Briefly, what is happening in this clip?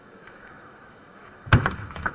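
Table tennis ball clicking.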